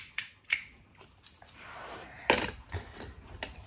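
Small plastic Lego pieces clicking and knocking as a little Lego car is handled in the hands, about five sharp clicks spread over a few seconds.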